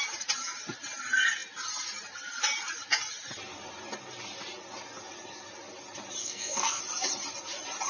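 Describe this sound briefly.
Steel ladle stirring and scraping through thickening chutney in a stainless steel kadai, with irregular clinks of metal against the pan.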